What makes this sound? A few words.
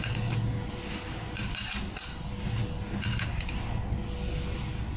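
wrench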